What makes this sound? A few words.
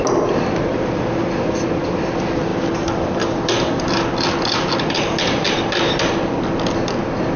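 milling machine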